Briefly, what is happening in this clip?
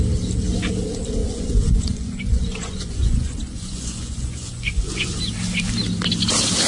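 Tall grass rustling and crackling as it is handled and walked through, many small crackles with a low steady hum underneath.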